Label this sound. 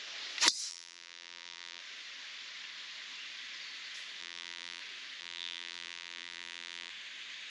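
golf drive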